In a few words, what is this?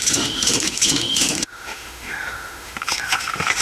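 furnace blower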